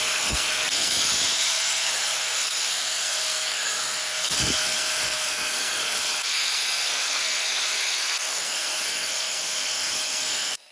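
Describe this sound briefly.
Electric angle grinder with an abrasive disc grinding small steel mount tabs down to bare, shiny metal to prep them for welding.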